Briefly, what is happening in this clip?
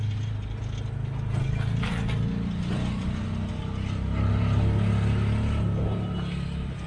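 Auto-rickshaw engine running while driving, heard from inside the open cabin.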